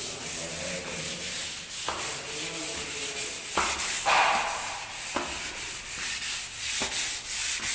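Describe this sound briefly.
Wooden stair handrail being rubbed down by hand, a sanding-like scrape repeated in quick, even strokes.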